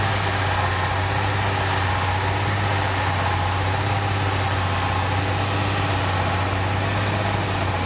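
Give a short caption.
Large tractor's diesel engine running steadily with a deep hum.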